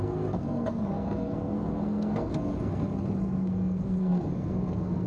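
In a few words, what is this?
car engine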